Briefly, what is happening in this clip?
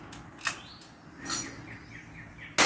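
Seven black-powder gunshots.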